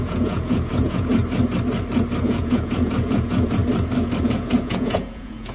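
Sewing machine stitching a seam through pieced quilt blocks at a steady speed: a fast, even needle rhythm over a motor hum that stops about four and a half seconds in.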